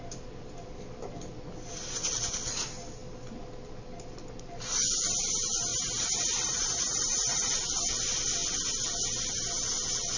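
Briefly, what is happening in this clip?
Dental air-abrasion nozzle spraying a sodium bicarbonate slurry onto a dog's molar.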